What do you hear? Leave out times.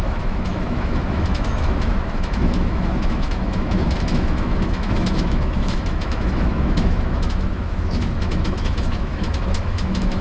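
Volvo B11R coach's six-cylinder diesel engine running steadily under way, with a constant low road rumble.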